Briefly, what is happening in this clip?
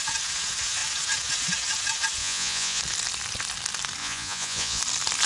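Food frying in oil in a cast-iron skillet.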